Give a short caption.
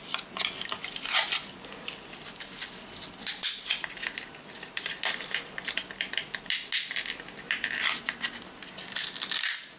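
A laptop battery pack taken apart by hand: its 18650 cells in their plastic holder and the black plastic case click, crack and rattle irregularly.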